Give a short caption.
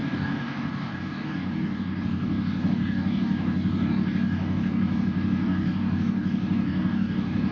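Honda VFR800 Interceptor's V4 engine idling steadily.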